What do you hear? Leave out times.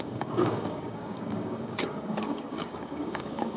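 Dog chewing and biting on a piece of bread.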